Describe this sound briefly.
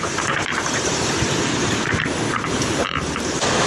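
Footsteps through grass and brush, with clothing rubbing and knocking against a body-worn camera's microphone, many short knocks over a rushing noise that swells and drops in long stretches.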